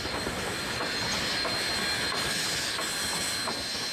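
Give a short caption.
Steam-hauled heritage passenger train (PB15 class locomotive and carriages) passing by, its wheels clicking over rail joints with a thin, steady high squeal.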